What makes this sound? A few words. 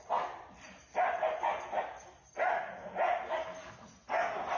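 dog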